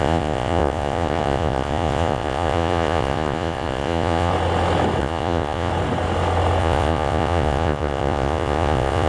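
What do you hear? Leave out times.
Motorcycle engine running steadily as it rides along a road, a constant low hum with road noise over it.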